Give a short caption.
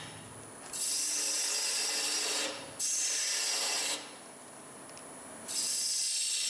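Woodturning tool cutting into wood spinning on a lathe in repeated passes.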